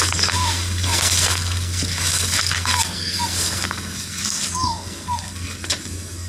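Birds calling outdoors, short arched notes repeated every half second or so, with a few higher falling calls. Crackling and snapping of dry vegetation runs underneath, over a steady low drone.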